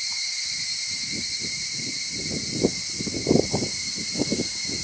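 Steady insect chorus: several insects singing constantly at a few high pitches, with faint irregular low knocks and rustles underneath.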